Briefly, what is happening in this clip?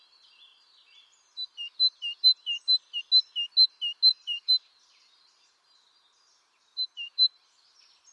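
A small bird singing.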